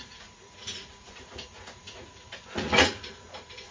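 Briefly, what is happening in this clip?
Scattered knocks and clanks from a weight bench and an 85 to 90 lb loaded barbell as the lifter lies back and takes the bar from its rack.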